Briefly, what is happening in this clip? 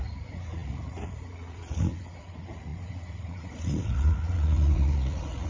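Diesel engines of loaded Isuzu ten-wheel dump trucks running as the trucks drive across rough dirt, the engine sound swelling and easing.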